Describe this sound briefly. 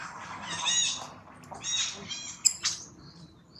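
Long-tailed macaques screaming during a scuffle over a baby.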